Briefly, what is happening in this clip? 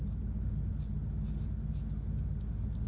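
Fairly loud, steady low background hum.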